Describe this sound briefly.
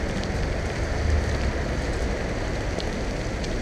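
Steady wind buffeting on the microphone and the hiss of bicycle tyres rolling on a gravel path while riding, with a deep rumble underneath.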